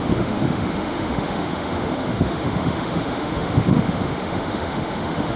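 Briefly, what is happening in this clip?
Surf breaking and washing in steadily, with wind rumbling on the microphone in gusts.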